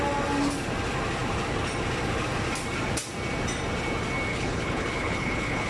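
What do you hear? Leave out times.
Diesel-electric locomotive running steadily at idle, a continuous low engine hum.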